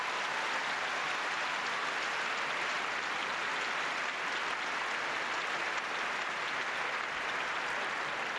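Arena audience applauding steadily, easing off near the end.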